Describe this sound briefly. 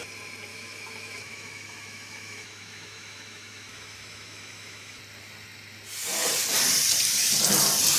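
Water spraying from a hose nozzle into a plastic sink basin in several hissing bursts, rinsing whetstone slurry, over a steady low hum.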